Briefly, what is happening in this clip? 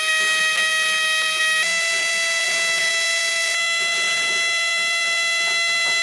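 Small electric motor of a homemade mini rice mill running with a steady high-pitched whine.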